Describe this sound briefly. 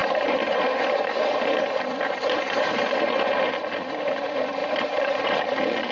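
Plarail battery-powered toy train running on plastic track, heard from on board: a steady whine from its small electric motor and gearbox, with scattered clicks as the wheels pass over the track joints.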